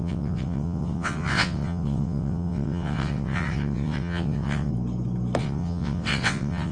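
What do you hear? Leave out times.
Plastic clicks and soft scraping as a mini tripod is handled: its telescoping pole slides out and its parts snap into place.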